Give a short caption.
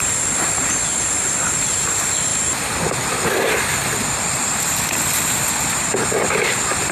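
Insects chirring steadily at a high pitch, with a few short knocks and rustles scattered through.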